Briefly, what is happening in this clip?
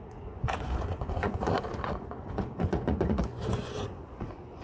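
Hands working at a new Canon printer's plastic body.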